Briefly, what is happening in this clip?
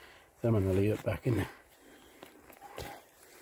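Several short bursts of a voice, murmured words or exclamations, between stretches of soft rustling and scraping as gloved hands and a small knife work loose soil and forest litter around matsutake mushrooms.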